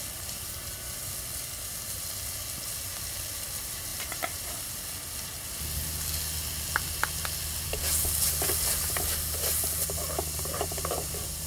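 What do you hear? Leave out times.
Chopped greens sizzling and steaming in a heavy pot over a wood fire while being stirred with a wooden spoon. Later on the spoon gives a fast run of sharp clicks against the pot.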